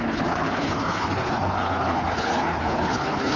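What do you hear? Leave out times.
Several Ford Crown Victoria stock cars racing on a dirt oval, their V8 engines revving together. The engine pitches rise and fall as the cars power down the straights, lift for the turns and pass by.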